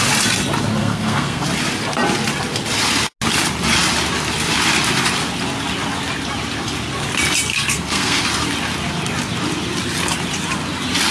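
Small rice-field crabs being washed by hand in an aluminium basin of water: water sloshing and shells clattering against the metal bowl, with a few sharp clinks.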